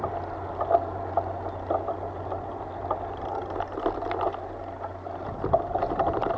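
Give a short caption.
Steady rushing and gurgling of moving water, with small splashes and clicks throughout.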